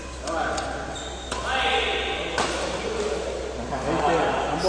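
Doubles badminton rally in a large indoor hall: several sharp racquet strikes on the shuttlecock, with players' voices calling out between shots, all echoing off the hall's walls.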